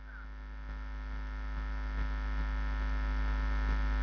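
Steady electrical mains hum with a buzzing edge, growing slowly louder.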